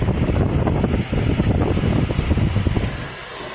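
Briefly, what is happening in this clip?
Wind buffeting the microphone of a moving vehicle, over engine and road noise as it drives along.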